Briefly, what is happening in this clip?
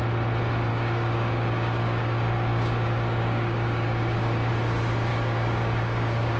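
Frick sawmill's large circular saw blade cutting through an oak cant.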